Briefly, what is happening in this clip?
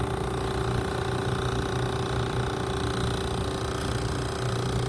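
Motor-driven pump running with a steady, even hum while it pulls the air-conditioning system down to vacuum before the refrigerant charge.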